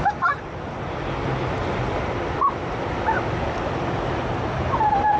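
Several short honking bird calls: two quick ones at the start, two more near the middle, and a longer wavering call near the end, over steady background noise.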